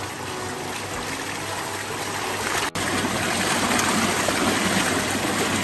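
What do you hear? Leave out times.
Water splashing and trickling as a biodynamic flow form starts up. Pumped water pours down through its stacked bowls into the tub below and grows steadily louder.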